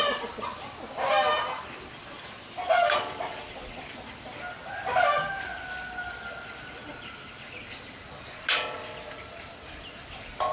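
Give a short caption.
Chickens clucking and calling in short repeated bursts.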